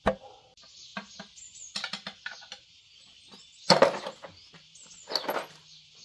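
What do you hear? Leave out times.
Metal tools and small engine parts clinking and clattering as they are handled, in irregular sharp clicks and short rattling clusters, over a steady high insect buzz.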